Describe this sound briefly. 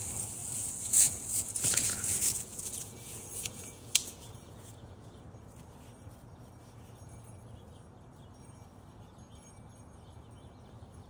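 Dry fallen leaves rustling and crackling in irregular bursts as a dog scrambles about with a stick in them.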